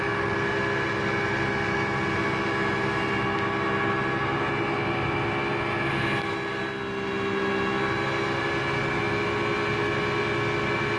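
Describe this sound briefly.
Speedboat engine running steadily at cruising speed, heard from inside the boat's cabin.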